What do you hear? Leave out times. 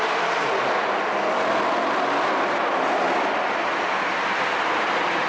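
BMW E92 M3 V8 with an aftermarket tuned exhaust accelerating hard in a tunnel. The engine note climbs and drops back at gear changes.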